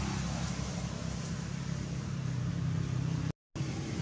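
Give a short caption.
A steady low engine-like hum.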